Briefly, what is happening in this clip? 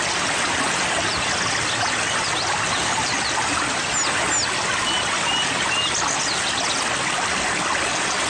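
Steady rush of flowing water with small songbirds chirping over it: many brief high chirps and short runs of quick repeated notes, scattered throughout.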